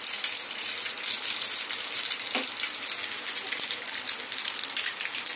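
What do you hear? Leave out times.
Mustard seeds and urad dal spluttering in hot oil in a small pan for a tempering.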